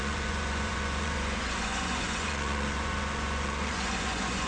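Mahindra JIVO 365 compact 4x4 tractor's three-cylinder diesel engine running steadily under load as it pulls against a truck chained to it, a loud, even drone that holds its pitch.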